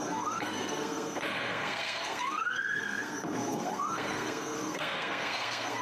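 Para-dichlorobenzene tablet press running in steady cycles: a sharp clack from the press stroke about every two seconds, each followed by a rising whine, over a constant mechanical clatter.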